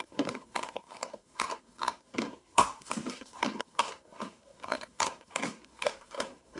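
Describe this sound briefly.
Crunching of a dry, crisp white dessert being bitten and chewed.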